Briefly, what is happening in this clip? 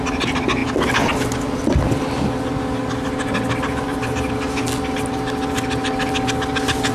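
A dog panting close to the microphone in a quick, even rhythm.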